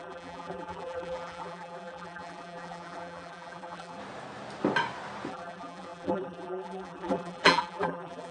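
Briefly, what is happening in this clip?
Fingers rubbing butter over a ceramic baking dish.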